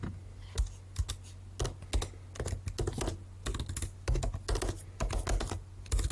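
Typing on a computer keyboard: a run of irregular keystroke clicks with short pauses between bursts.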